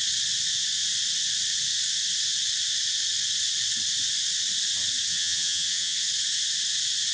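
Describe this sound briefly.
Loud, steady chorus of insects: a high, unbroken buzz that holds the same level throughout.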